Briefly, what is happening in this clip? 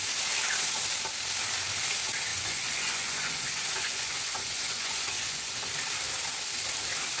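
Mushrooms sizzling in oil in a stainless steel pan while a spatula scrapes and stirs them.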